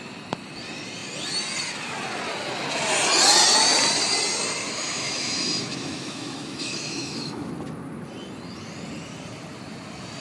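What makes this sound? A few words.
RC car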